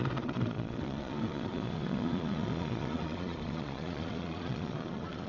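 Small boat's motor running steadily while the boat manoeuvres around a snag to free a hooked fish's line.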